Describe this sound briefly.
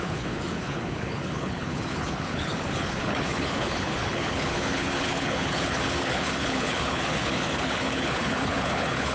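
Heavy diesel trucks driving past: a Hino 500 truck's engine running as it passes.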